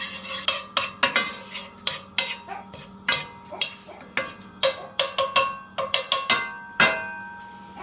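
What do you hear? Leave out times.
Wooden spatula stirring dry parsley and basil around a hot pan.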